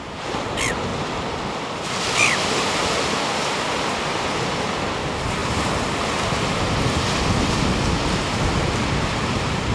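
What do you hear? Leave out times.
Surf washing onto a sandy beach, with wind buffeting the microphone.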